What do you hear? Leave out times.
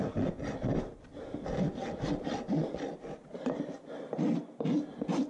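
Farrier's rasp filing a horse's hoof wall in repeated scraping strokes, bevelling the outside edge of the freshly trimmed hoof.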